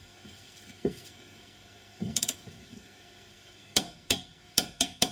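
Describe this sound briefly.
Torque wrench clicking on an ISOFIX bracket bolt being tightened to 30 Nm. A couple of short metallic clatters come first.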